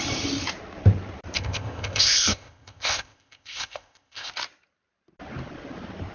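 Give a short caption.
Cordless drill driving wood screws into pine boards.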